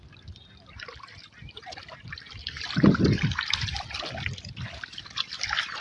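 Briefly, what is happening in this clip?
Shallow water trickling, dripping and splashing as a monofilament gill net is lifted and waded along in the water.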